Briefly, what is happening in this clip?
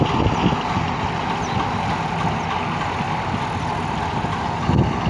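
Tractor diesel engine running steadily under load as it pulls a potato digger through the rows, the digger sifting soil and potatoes.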